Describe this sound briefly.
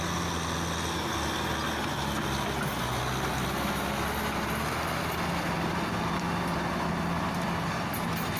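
Kubota M6040SU tractor's diesel engine running steadily under load while its rear rotary tiller churns through dry soil.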